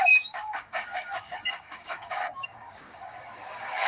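A rapid run of light clicks or taps, about six a second, that stops about two and a half seconds in.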